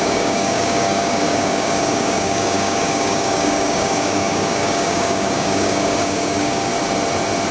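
Steady whirring hiss of running machinery, with a few constant whining tones over it and no change in level.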